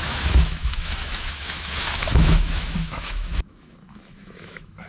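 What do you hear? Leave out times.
A dog close by.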